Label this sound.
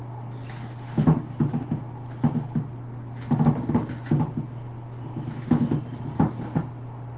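chinchilla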